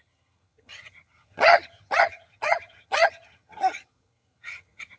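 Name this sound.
dog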